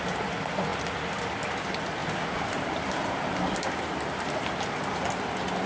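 Steady rainfall: an even hiss broken by many sharp ticks of individual drops striking close by.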